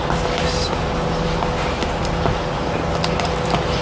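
Fingernail picking and scraping at the seal sticker on a cardboard product box, a handful of small scattered clicks, over a steady low hum.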